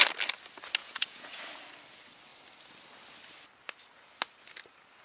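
Brown paper bag crinkling as hands fold and crimp its greasy top shut, dense crackling for about the first second. Then much quieter, with a few single sharp snaps about four seconds in.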